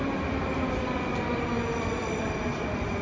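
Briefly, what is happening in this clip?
Metro train running alongside the platform: a loud, steady rumble with whining tones that slide slowly in pitch.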